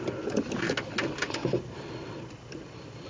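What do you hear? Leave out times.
Wrench and hardware clicking and knocking against metal under a dashboard as a brake booster is fastened at the firewall and its pushrod is hooked onto the brake pedal, with rustling handling noise between the knocks.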